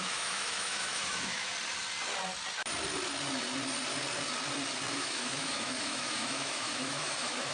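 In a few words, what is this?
motor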